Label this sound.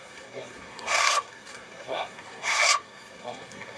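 rooster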